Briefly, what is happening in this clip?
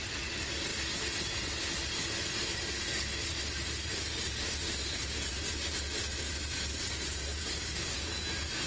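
Loaded covered hopper cars of a freight train rolling past: a steady low rumble of steel wheels on rail.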